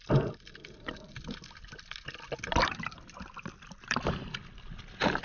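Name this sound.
water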